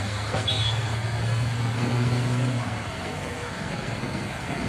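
Low, steady engine hum that fades out about three seconds in, over outdoor background noise, with a brief high chirp about a second in.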